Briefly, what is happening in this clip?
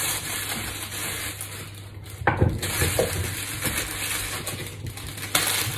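Rustling and crumpling handling noise over a steady low hum.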